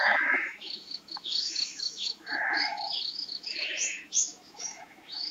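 Insect chirping faintly in the background, a steady train of short high pulses about five a second, with soft rustling of a hand rubbing a kitten's fur.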